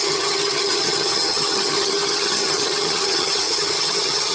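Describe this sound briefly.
A RIDGID FlexShaft drain-cleaning machine, driven by a drill, spinning its flexible shaft inside the blocked drain line. It runs with a loud, steady whine.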